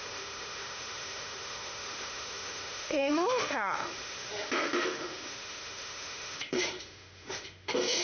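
Food sizzling as it fries in a large aluminium pot, with a steel ladle clinking against the pot once about four and a half seconds in and then clanking and scraping repeatedly near the end as the masala is stirred in.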